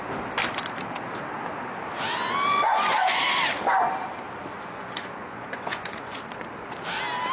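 A dog barking in two bouts of high, yelping barks, one about one and a half seconds in and another near the end.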